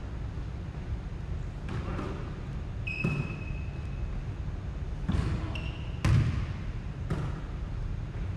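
Basketball bouncing and thudding on a hardwood gym floor, about five impacts roughly a second apart, the loudest about five and a half seconds in, with a short high squeak about two and a half seconds in.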